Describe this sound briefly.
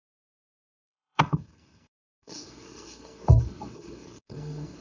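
A few faint clicks and knocks over a webinar call's audio.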